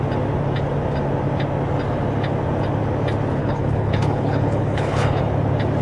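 Truck's turn-signal indicator ticking steadily, about two clicks a second, over the steady low drone of the tractor unit's diesel engine. A short hiss about four and a half seconds in.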